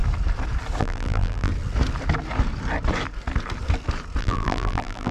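Mountain bike riding down rough, rocky singletrack: irregular rattles and knocks of tyres, chain and frame over stones, over a steady low wind rumble on the helmet camera's microphone.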